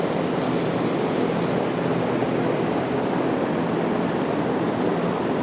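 Steady rushing drone of large floor fans blowing air, with a faint low hum under it.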